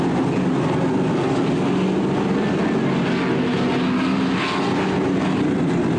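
Engines of several dirt-track racing pickup trucks running at speed around the oval, a loud steady drone of overlapping engines as the pack passes.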